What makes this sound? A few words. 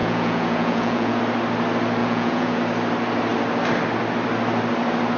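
hum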